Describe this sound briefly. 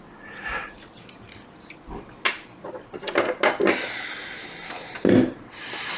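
Hands working on a wooden workbench: scattered light clicks and taps as the iPad logic board and multimeter probes are handled.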